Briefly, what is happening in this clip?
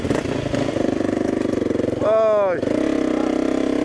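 Dirt bike engine running under load on a rough off-road trail.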